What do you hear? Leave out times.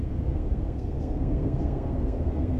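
Running sound of a KiHa 47 diesel railcar: a steady diesel engine drone under wheel-on-rail rumble, with a few faint light clicks along the way.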